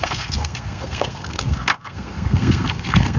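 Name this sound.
wind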